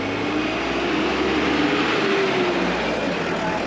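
A bus driving past close by: its engine note and tyre noise build to their loudest about halfway through, then the engine note drops as it goes by.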